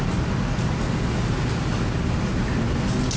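Steady room noise, a low rumble under an even hiss, with a brief high hiss near the end.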